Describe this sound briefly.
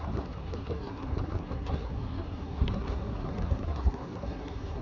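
Hoverboard wheels rolling over rough, cracked asphalt: a steady low rumble with a few faint clicks, mixed with wind on the microphone.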